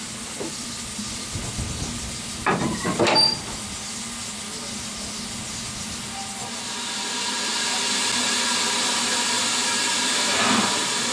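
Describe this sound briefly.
BR Standard 4MT 4-6-0 steam locomotive starting away with its train: steam hisses from the open cylinder drain cocks.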